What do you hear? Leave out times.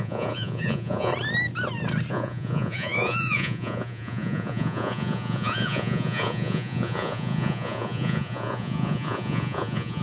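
Mother cat purring steadily while nursing and licking her newborn kittens.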